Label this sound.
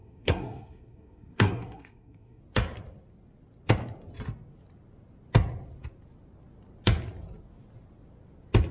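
impacts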